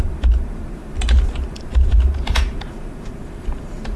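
Computer keyboard keys pressed one at a time while navigating BIOS menus: irregular sharp clicks, several with a dull low thump.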